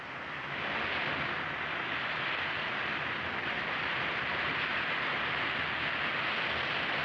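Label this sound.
wind and waves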